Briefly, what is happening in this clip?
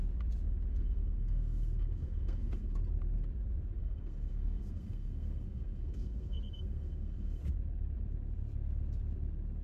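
Car rolling slowly along a dirt track, heard from inside the cabin: a steady low rumble of engine and tyres.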